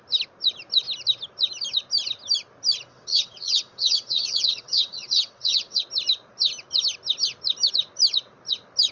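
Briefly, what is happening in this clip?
Young chicken chick peeping loudly and insistently.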